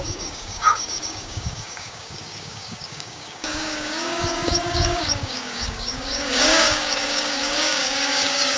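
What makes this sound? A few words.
drone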